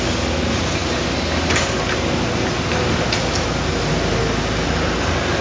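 Steady low mechanical rumble, with a few faint clicks about two and three and a half seconds in.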